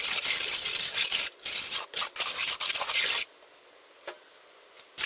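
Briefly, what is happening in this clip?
A trowel scraping across wet sand-and-cement mix, smoothing and cutting the top of a filled wooden concrete-block mould.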